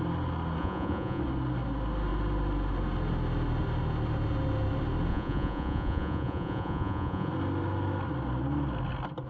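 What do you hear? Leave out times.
Desert off-road race car running on a dirt road, heard from inside the cab.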